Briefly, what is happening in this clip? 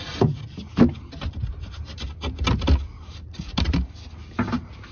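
Wood knocking and scraping in irregular bursts as a piece of deck plywood is trimmed by hand and tried in place.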